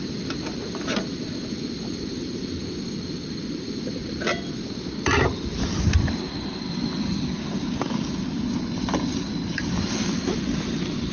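Metal camping pots and lids being handled: a few sharp clanks, the loudest two about halfway through, over a steady low rumble.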